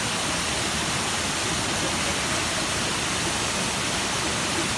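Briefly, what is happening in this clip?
Small waterfall pouring over boulders into a pool: a steady, even rush of falling water.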